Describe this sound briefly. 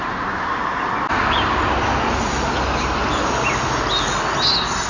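Road vehicles passing, a steady wash of engine and tyre noise that swells and fades several times.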